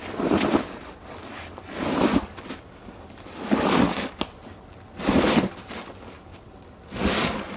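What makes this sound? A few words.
backpack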